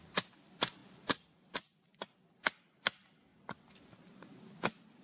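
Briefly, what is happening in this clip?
A small hatchet chopping into a wooden stake held against a stump.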